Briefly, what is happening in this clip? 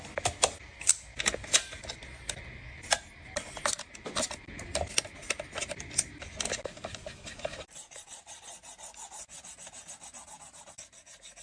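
A sharpening stone on a guided-angle knife sharpener scraping back and forth along a clamped steel knife blade. The rasping comes in spells.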